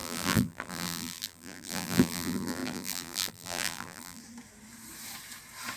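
Rubbing and scraping noises with several sharp knocks, the loudest a little over one and a half seconds in.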